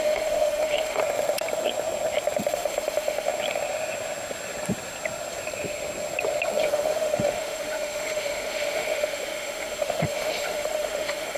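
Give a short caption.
Underwater sound during a freedive at sea: water noise with many scattered small clicks over a steady drone.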